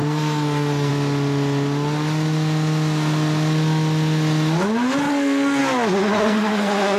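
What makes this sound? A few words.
race car engine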